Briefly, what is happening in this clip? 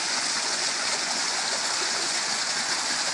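Mountain stream rushing over rocks in a small cascade, a steady hiss of water.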